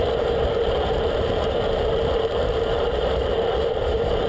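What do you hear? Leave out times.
Steady, loud rush of wind and tyre noise at a bike-mounted camera on a road bike moving at speed, with car traffic running alongside.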